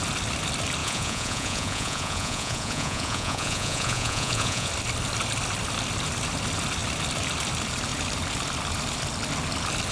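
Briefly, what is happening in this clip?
Water pouring from stone rock scuppers into a swimming pool: a steady splashing rush of falling water, its tone shifting slightly a few times.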